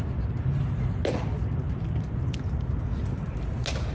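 A pitched baseball smacks into the catcher's leather mitt with a single sharp pop about a second in. A fainter snap follows near the end.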